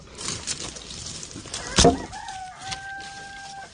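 A rooster crowing: one long held call through the second half. Just before it comes a single sharp strike, the loudest sound, with small knocks and rustles of brush-clearing before that.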